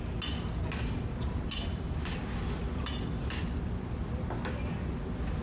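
Metal chopsticks clinking and scraping against a metal noodle bowl while spicy cold mixed noodles are tossed: a string of light, irregular clinks over a steady low hum.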